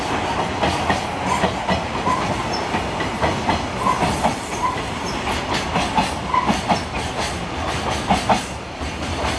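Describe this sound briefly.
Container flatcars of a freight train rolling past, their wheels clattering over rail joints and points in an uneven run of clicks over a steady rumble.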